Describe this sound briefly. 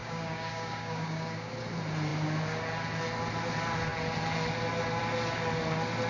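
Massey Ferguson 6480 tractor running under load, driving a trailed Claas Jaguar 75 forage harvester through the PTO as it picks up and chops grass for silage.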